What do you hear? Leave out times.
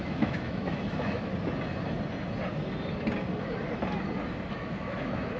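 A train of log cars, open cars and a caboose rolling past on the track: a steady rumble of wheels on rail with scattered sharp clicks over the rail joints.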